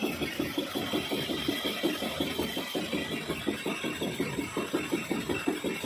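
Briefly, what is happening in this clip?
Large engine lathe running, its chuck spinning while a single-point tool faces a metal bevel pinion blank. The cut and machine make a steady, fast, even pulsing.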